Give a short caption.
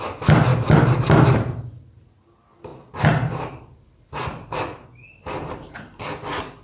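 Wooden stick ramming a damp sand, sawdust and glue mix down into a small pipe to compact it: a run of knocks and scraping strokes.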